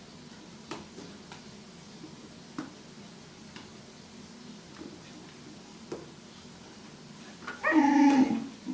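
Belgian Tervuren puppy playing with a rubber TireBiter tire toy: scattered light knocks and clicks from the toy, then, about seven and a half seconds in, one loud, drawn-out bark-like cry and a short second one.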